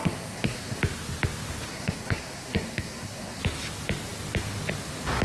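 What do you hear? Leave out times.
Stylus tapping and clicking on a tablet's glass screen while handwriting.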